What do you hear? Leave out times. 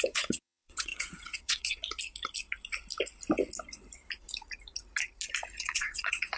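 Cat chewing and tearing at raw meat slices wrapped around a wooden stick: quick, wet, clicky bites and smacks.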